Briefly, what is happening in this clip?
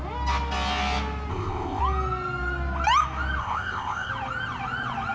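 Several emergency-vehicle sirens from a slow-moving procession of a police SUV, an ambulance and a fire truck, sounding at once as slow rising and falling wails.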